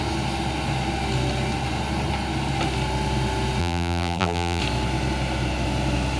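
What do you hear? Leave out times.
Hitachi crawler excavator's diesel engine running steadily as it works its hydraulic grapple, with scattered sharp clacks while the grapple handles cut sugar cane.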